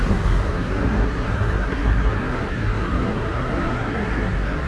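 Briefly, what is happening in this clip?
City street traffic.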